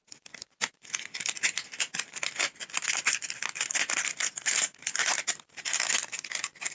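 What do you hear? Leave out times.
Thin plastic of a green 7 Up mini bottle crinkling and crackling as it is squeezed, bent and folded by hand, in a steady run of small crackles with brief pauses.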